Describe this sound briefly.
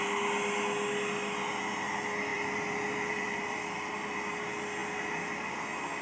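Aardee canister vacuum cleaner switched on.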